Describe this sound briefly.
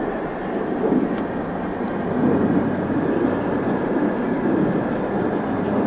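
Airbus A400M's four TP400 turboprop engines with their eight-bladed propellers droning steadily as the transport flies a banking pass overhead, with a steady hum running through the noise.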